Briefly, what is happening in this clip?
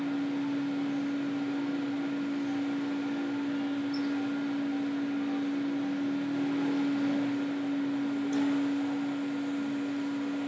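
Steady single-pitched hum with light hiss from the recording computer while a V-Ray render runs.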